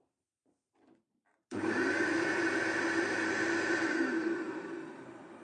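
Hoover Turbopower U1060 upright vacuum cleaner switched on about one and a half seconds in, its motor starting suddenly and running with a steady whine. It is then switched off and winds down, the whine sliding lower and fading.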